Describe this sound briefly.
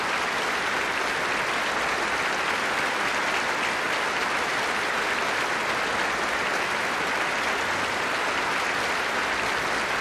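Large audience applauding steadily: a dense, even wash of clapping that neither builds nor fades.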